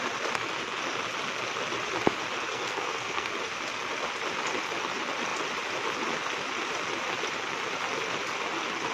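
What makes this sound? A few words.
rain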